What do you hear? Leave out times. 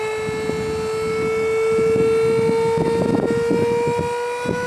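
Hydraulic power unit of a TrailMax FWTRD-100-PR trailer's power ramp running under load as it lifts the ramp from the ground to upright.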